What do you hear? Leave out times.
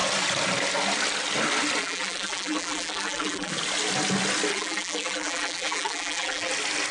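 2000 Crane Flormont toilet flushing.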